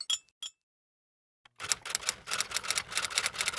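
A few scattered sharp clicks, then from about two seconds in a rapid, even run of sharp clicks, about ten a second, that cuts off abruptly.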